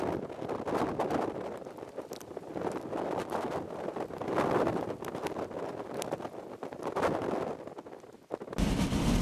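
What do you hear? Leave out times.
Gusty wind buffeting the microphone in uneven surges under a severe thunderstorm.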